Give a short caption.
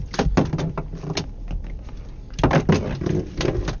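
Scattered knocks and thumps in a small boat's hull as a freshly landed conger eel is handled on the deck, over a steady low rumble.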